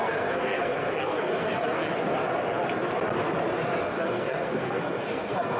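Steady murmur of many indistinct voices from the arena crowd, with no single voice standing out.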